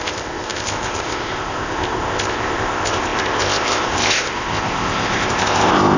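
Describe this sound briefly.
Knife and hands working a skinned squirrel carcass on a sheet of crinkly plastic, cutting through the breastbone and opening the belly: scattered short crinkles and clicks.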